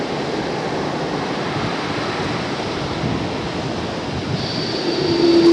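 Boeing 787 Dreamliner's Rolls-Royce Trent 1000 turbofan engines running at taxi power, a steady rushing sound. About five seconds in it grows louder and a high whine and lower steady tones come in.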